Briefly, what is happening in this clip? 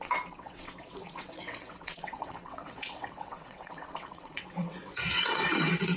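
Chicken in a thin yogurt gravy simmering and bubbling in an aluminium pot, with small ticks and pops.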